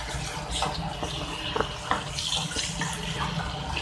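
Thick onion-tomato gravy sizzling in a non-stick kadai as a plastic spatula stirs and scrapes through it, with a few short knocks of the spatula against the pan.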